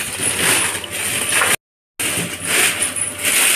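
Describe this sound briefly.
Irregular scuffing, rustling and clicks of people handling a dog on a hard wet floor, with a plastic sack rustling as it is lifted.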